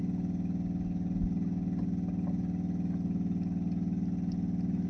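An engine on a squid-jigging fishing boat running steadily at idle, an even, unchanging low hum.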